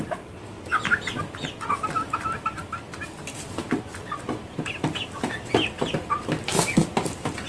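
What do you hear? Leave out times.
Young chickens clucking and chirping, many short calls overlapping, with scattered clicks and rustles of pecking and scratching in wood shavings.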